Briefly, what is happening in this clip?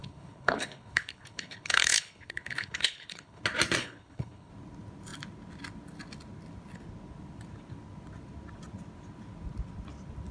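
A craft knife scraping and cutting through masking tape and paper, with small clicks of handling. There are a few short, scratchy bursts of cutting or tape being pulled free.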